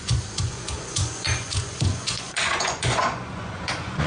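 Steel pestle pounding garlic in a small steel cup: a run of sharp metallic strikes, about three a second, stopping shortly before the end.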